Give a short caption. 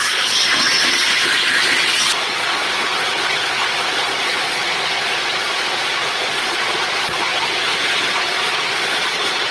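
Table saw running without cutting, an even rushing hiss with no clear pitch.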